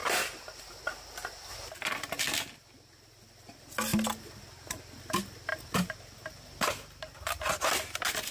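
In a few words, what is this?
knocks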